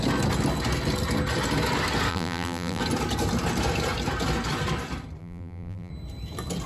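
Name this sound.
electric motor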